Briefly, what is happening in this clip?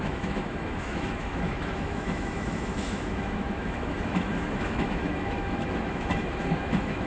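Trains rolling slowly through a station, wheels running over the rails with some clicking from the joints. First a Frecciarossa 1000 (ETR 1000) electric high-speed train passes.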